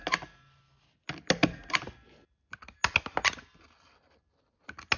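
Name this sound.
stapler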